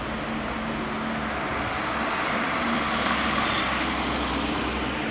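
Street traffic passing close by: a small van drives past, its engine and tyre noise swelling to loudest about three and a half seconds in, over a steady low engine hum.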